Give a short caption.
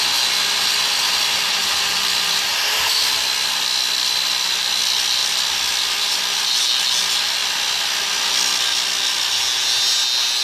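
Electric angle grinder running with an abrasive disc pressed against stainless steel, grinding down a weld on a hollow square tube.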